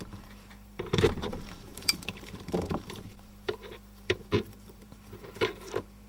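Cables being handled and speaker wire ends twisted: scattered light clicks and knocks, about eight in all, as leads are pulled across the bench, over a faint steady low hum.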